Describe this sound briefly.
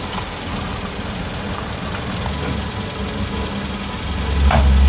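Car tyre rolling slowly over small plastic toys and artificial flowers on paving.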